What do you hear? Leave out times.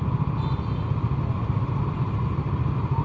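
A Yamaha Vega ZR underbone motorcycle and the motorcycles around it idling at a standstill, giving a steady low engine hum.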